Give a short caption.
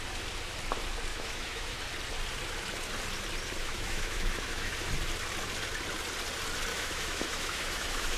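Steady hiss of water.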